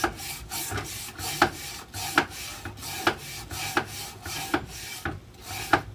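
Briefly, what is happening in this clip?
A brass wire brush scrubbing a greasy engine part in a bucket of degreaser and water.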